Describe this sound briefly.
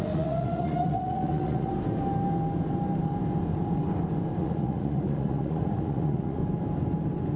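Boeing 777-200ER jet engines heard from inside the cabin: a steady rumble.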